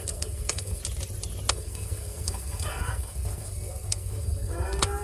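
Farmyard hens clucking, with scattered sharp clicks over a steady low rumble. Near the end a cow starts mooing.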